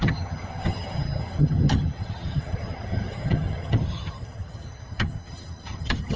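Plastic coolant expansion tank being handled and worked loose from its clip mounting: a few sharp plastic clicks and knocks, with low thuds and rustle from the hand on the tank.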